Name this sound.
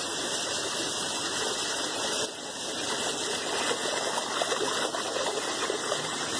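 rushing water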